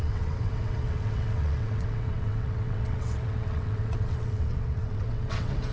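Volvo wheeled excavator's diesel engine running steadily, heard from inside the cab, with a steady whine above the low hum.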